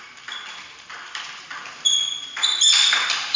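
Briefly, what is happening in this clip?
Table tennis rally.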